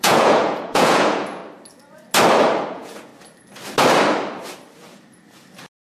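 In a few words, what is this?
handgun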